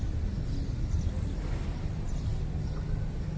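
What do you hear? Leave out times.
Outdoor ambience: a steady low rumble.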